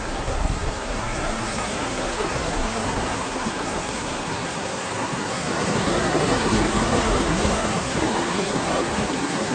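Rushing whitewater of a shallow, rocky river rapid running close around a canoe, steady and loud, growing louder in the second half.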